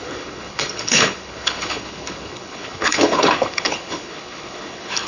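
Hand-handling clicks and knocks of a CRT TV flyback transformer's plastic housing as it is moved and fitted to the circuit board: a few sharp single clicks and a short rattling cluster of them near the middle.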